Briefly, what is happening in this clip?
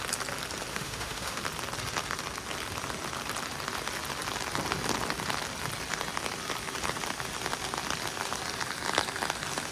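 Steady rain falling on wet stone paving and terraces: an even hiss dense with small drop ticks, swelling slightly now and then.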